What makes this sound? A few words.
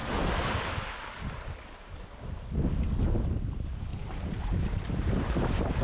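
waves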